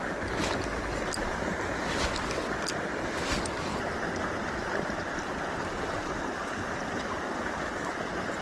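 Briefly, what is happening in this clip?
Steady rushing of flowing water in a small channel, with a dozen or so short, sharp clicks scattered through it.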